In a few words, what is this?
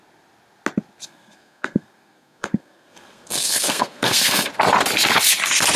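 computer keyboard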